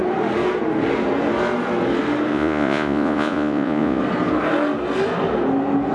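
Short-course off-road racing trucks' engines revving hard, the pitch rising and falling over and over as the trucks accelerate and back off.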